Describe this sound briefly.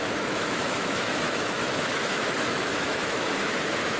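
Floodwater in a swollen, muddy river rushing past, a steady, unbroken rush of moving water.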